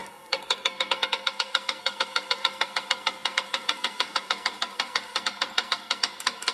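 Diamond dresser on the Photomaster tool head tapping the surface in a test run. A single tap comes first, then a fast, even series of taps, several a second, each with a short metallic ring, stopping near the end.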